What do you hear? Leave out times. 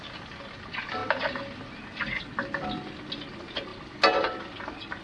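Metal tongs clinking and scraping against a frying pan and plate as homemade fries are lifted out of the hot oil, in irregular sharp clicks.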